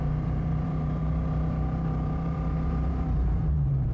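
Engine of a race-prepared 1994 Ford Mustang Bondurant school car running steadily under way, heard from inside the cabin. A little over three seconds in, the revs dip and then pick up again as a gear is shifted.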